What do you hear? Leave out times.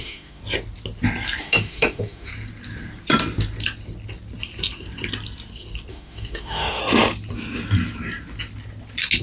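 Two people eating: soft chewing and mouth sounds, with chopsticks and spoons now and then clicking against ceramic bowls.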